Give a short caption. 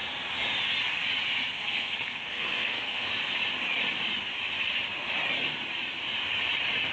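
LHB passenger coaches of a Rajdhani Express passing close by at speed: a steady, loud rush of wheels on the rails with a hiss, and a few faint clacks over the rail joints.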